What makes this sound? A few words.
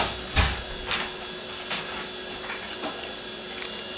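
screwdriver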